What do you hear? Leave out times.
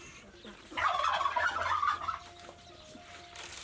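Poultry calling.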